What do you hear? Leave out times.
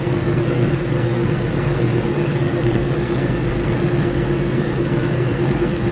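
Steady background hum: a faint held tone over an even hiss.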